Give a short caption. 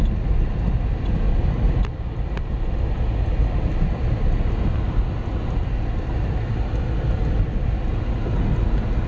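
Pigs eating wet slop from a trough, slurping and smacking with many small wet clicks.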